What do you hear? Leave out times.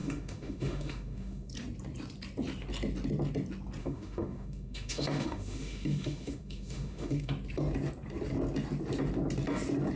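People eating noodles: chewing and mouth sounds with small clicks of utensils against bowls, over a steady low hum.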